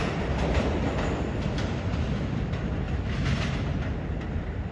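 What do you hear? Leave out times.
New York City Subway train running on the rails with a steady rumble.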